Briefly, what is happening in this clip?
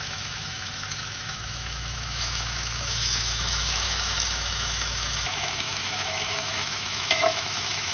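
Kimchi and diced meat sizzling as they fry in oil in a frying pan, stirred with wooden chopsticks, with a few sharp clicks of the utensil against the pan.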